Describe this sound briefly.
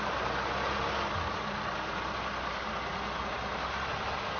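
Engine of a 1987 International crane truck running steadily while the crane's outrigger is lowered.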